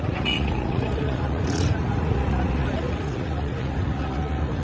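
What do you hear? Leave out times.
Busy street ambience: steady traffic and background chatter around a roadside food stall.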